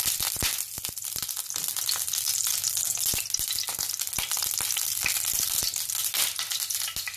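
Cooking oil heating in a nonstick frying pan, hissing faintly with scattered sharp crackles and pops.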